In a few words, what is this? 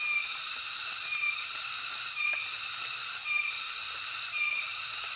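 insects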